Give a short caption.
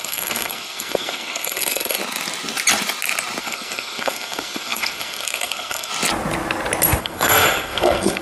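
Hands fitting large rubber RC monster-truck wheels onto their hubs and tightening them with a small wrench: scattered light clicks, taps and rattles of plastic and metal parts.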